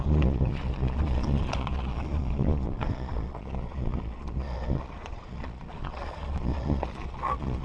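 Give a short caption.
Wind buffeting an action-camera microphone in a steady low rumble, with scattered clicks and crunches from mountain-bike tyres rolling over rocky dirt and gravel.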